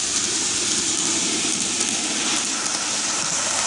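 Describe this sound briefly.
N gauge model train (Greenmax Kintetsu 12410 series) running on TOMIX superelevated curved track.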